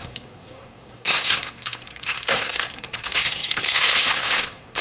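Baking paper crinkling and rustling as it is handled and laid into a baking tray, in uneven stretches after about a second of quiet.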